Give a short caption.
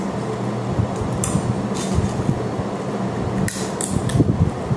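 Sunflower seeds being cracked open and shelled by fingers and teeth: irregular small crisp cracks and clicks, over a steady low hum.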